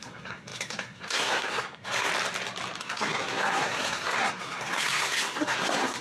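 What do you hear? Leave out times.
Chunks of oiled potato and carrot tumbling out of a plastic zip-top bag onto a parchment-lined baking sheet, with the bag crinkling as it is shaken empty.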